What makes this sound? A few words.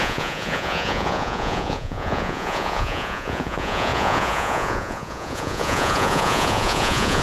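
skis on snow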